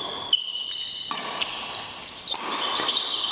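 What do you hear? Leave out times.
Badminton doubles rally: sharp racket hits on the shuttlecock and short high squeaks of sneakers on the court floor.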